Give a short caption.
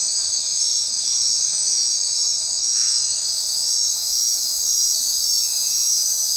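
Dense chorus of night insects in a tropical rainforest: a steady high trilling and buzzing with a fast pulsing beat.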